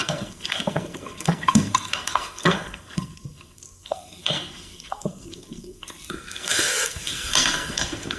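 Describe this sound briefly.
A spoon and other utensils clinking and scraping against ceramic bowls in short, irregular strokes as rice is mixed with boneless soy-marinated crab meat.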